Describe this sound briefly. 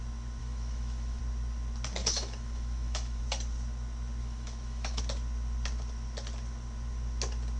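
Computer keyboard being typed on in scattered keystrokes.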